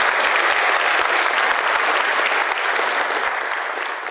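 Audience applauding, a dense patter of clapping that fades gradually toward the end.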